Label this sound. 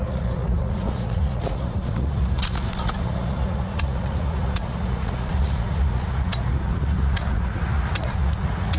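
pole on ice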